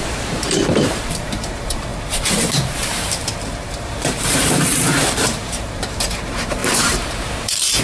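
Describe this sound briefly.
Cardboard shipping box being handled and opened by hand: scattered rustles, scrapes and light knocks of the cardboard flaps and packing.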